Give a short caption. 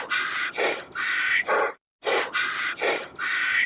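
An animal call, bird-like, made of about four rough notes.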